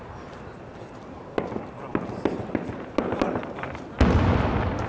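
Fireworks: half a dozen sharp bangs in quick succession, then, about four seconds in, one loud deep boom that rolls away in a long echo as a 6-inch (No. 5) round aerial shell bursts.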